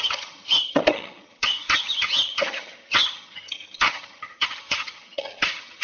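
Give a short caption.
Pancake batter of flour and half the milk being whisked by hand in a plastic mixing bowl, still being worked free of lumps.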